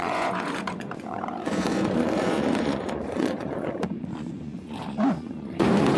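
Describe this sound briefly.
250cc racing motorcycle engines running and being revved on a starting grid.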